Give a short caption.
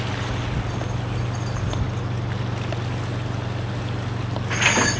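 A boom boat's engine running at a steady speed, a constant low drone, while it works the logs of a raft.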